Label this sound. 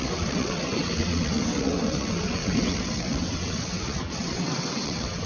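jet engine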